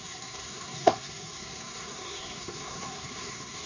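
Hands kneading stiff maida dough in a stainless steel bowl over a steady low hiss, with one sharp knock about a second in.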